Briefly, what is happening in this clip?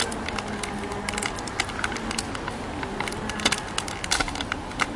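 Thin clear plastic bag crinkling and crackling in the fingers as a small diecast toy car is worked out of it, in irregular sharp crackles over a steady background hiss.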